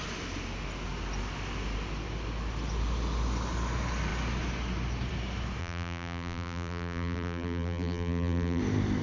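Busy road traffic passing close: motor scooters, trucks and buses, with a steady low engine rumble throughout. Near the end a large vehicle's engine hum comes in, as a bus passes.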